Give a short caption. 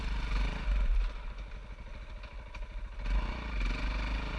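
Dirt bike engine running on a rough trail, its level swelling and easing with the throttle, with occasional sharp knocks and clatter from the bike.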